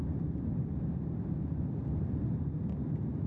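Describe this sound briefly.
Cabin noise inside an Airbus A330-200 in flight shortly after takeoff: a steady, deep rumble of jet engines and rushing air.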